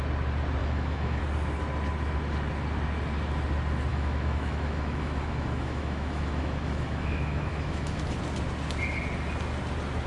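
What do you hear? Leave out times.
Steady low hum of downtown city background noise.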